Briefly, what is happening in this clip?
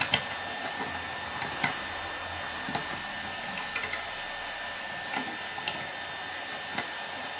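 Small plastic Lego pieces clicking and snapping as they are turned and pressed into place by hand.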